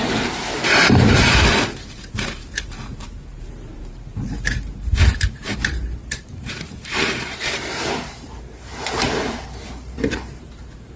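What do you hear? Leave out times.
Scattered faint clicks, scrapes and rattles of hand tools working at a VW engine's timing-belt tensioner pulley.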